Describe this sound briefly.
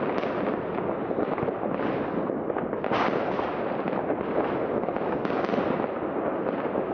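New Year's Eve fireworks going off all across a city, heard from afar: a continuous dense rumble of many overlapping bangs and crackles.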